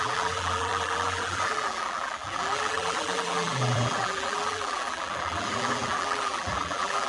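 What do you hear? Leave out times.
Corded electric drill boring into a wooden plank. It runs in four long stretches with short stops, and the motor's pitch dips and recovers as the bit bites into the wood.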